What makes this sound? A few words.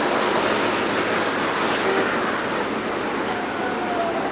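wind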